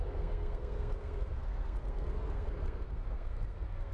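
Motorcycle being ridden at low street speed: a steady low rumble of engine and road noise, with a faint whine above it that fades in and out.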